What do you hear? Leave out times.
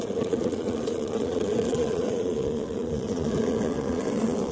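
Longboard wheels rolling fast over asphalt.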